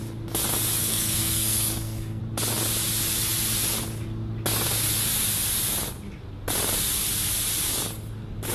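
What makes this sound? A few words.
sound installation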